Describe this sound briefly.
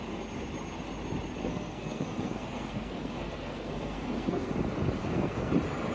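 Busy street traffic: engines and tyres of cars and a double-decker bus passing close by.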